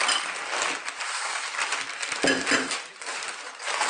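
Crumpled newspaper crinkling and rustling as it is unwrapped, with a brief metallic clink about halfway through as the steel planer blade inside shifts against the bench.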